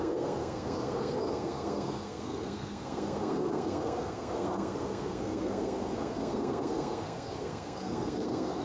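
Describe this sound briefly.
Distant steam locomotive working hard as it approaches.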